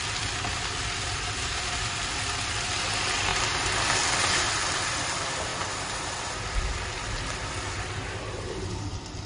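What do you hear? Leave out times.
Chicken thigh pieces and skewered leeks sizzling steadily in oil in a frying pan, with a few light taps as they are turned with chopsticks.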